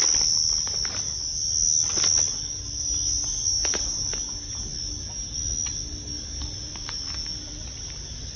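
Night insects trilling steadily in one high-pitched band. A few sharp clicks break in over the first four seconds.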